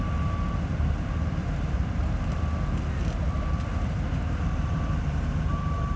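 Kobelco hydraulic excavator's diesel engine running with a steady low rumble, with a high-pitched travel/backup alarm beeping about once a second.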